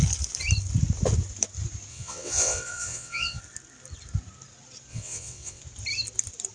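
A small bird gives a short chirp three times, about every three seconds. Low rumbling thumps and rustles come from walking and handling in the dry garden, loudest in the first two seconds.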